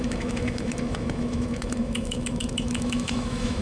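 Foley rats scurrying: quick, irregular little clicks of claws on a hard floor, with a run of short high squeaks about two to three seconds in, over a faint steady low hum.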